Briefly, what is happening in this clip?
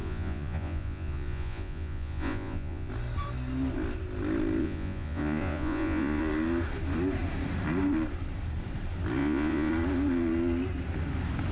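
KTM 450 four-stroke motocross bike engine heard close up from a camera mounted on the bike, revving up and dropping back again and again as it is ridden hard around a dirt track.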